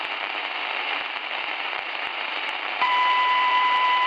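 Shortwave receiver tuned to a 2130 kHz railway communication channel, giving steady band-limited static hiss. About three seconds in, a steady high beep tone starts suddenly over the channel and is louder than the hiss.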